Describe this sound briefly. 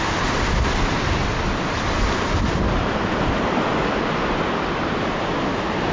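Ocean surf breaking and washing up a sand beach, with wind buffeting the microphone.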